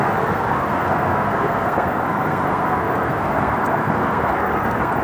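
Boeing 747-8F freighter's four GEnx-2B jet engines at climb power just after takeoff: a steady, even rush of jet noise with no high whine.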